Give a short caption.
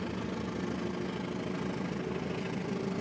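A train running close by with a steady engine hum.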